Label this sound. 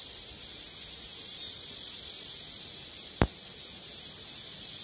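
insects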